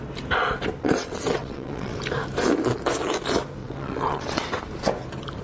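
Close-miked eating sounds: chewing lamb's head meat and pulling it apart from the bone with gloved hands, as a run of irregular wet smacks, crackles and scrapes.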